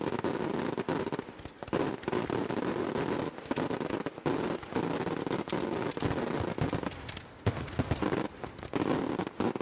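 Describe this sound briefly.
Daytime fireworks battery of multi-break salute shells firing close by: a dense, unbroken barrage of loud bangs from shells bursting overhead and launching from the mortars.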